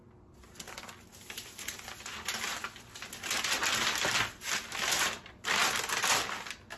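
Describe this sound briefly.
Plastic vacuum-seal bag crinkling and rustling as a box is slid into it and the bag is fitted into the sealer.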